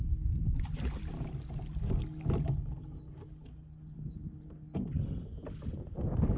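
Wind rumbling on the microphone and water moving around a kayak, with scattered knocks and a burst of splashing hiss about a second in. A steady low hum runs underneath and stops about five seconds in.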